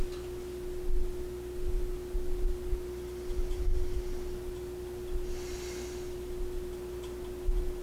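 A steady single-pitched hum runs throughout, with irregular low bumps and a short rustle about five and a half seconds in.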